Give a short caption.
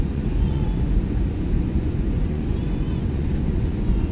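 Steady cabin noise of a jet airliner descending with flaps extended: engine and airflow rumble, heaviest in the low end.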